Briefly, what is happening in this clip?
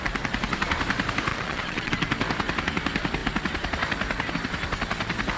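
A motor running steadily with a fast, even chopping pulse.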